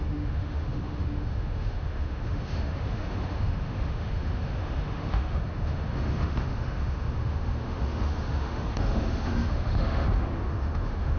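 Wind buffeting the microphone of a handlebar-mounted action camera on a moving bicycle, a steady low rumble, with car traffic passing on the road.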